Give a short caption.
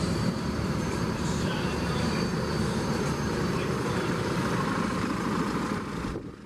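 Case IH 105C tractor running, heard from inside its cab as a loud, steady mechanical din.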